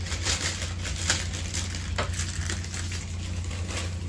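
Plastic bag of dry muffin mix crinkling as it is handled and emptied into a stainless steel mixing bowl, the rustling mostly in the first couple of seconds, over a steady low hum.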